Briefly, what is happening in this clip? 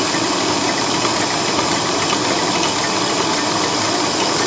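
Steady hiss of a propane torch flame heating the hot end of a homemade gamma Stirling engine.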